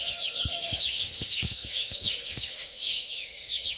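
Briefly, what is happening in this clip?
Many small birds chirping at once in a dense, continuous chorus.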